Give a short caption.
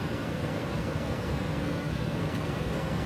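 Steady running noise of an R160 subway car in motion, heard from inside the car: a continuous low rumble of wheels on the rails with a faint steady hum.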